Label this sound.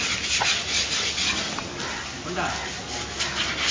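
scrubbing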